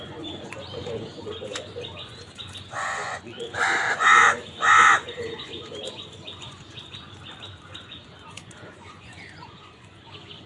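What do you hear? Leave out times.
A flock of house crows cawing.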